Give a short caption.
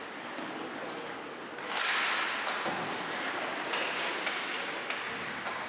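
Hockey game play heard in a rink: sharp clacks and cracks of sticks and puck over a steady wash of noise.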